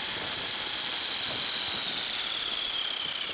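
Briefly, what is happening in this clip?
RC off-road buggy's motor and drivetrain whining at high pitch, with the rush of tyres on gravel underneath.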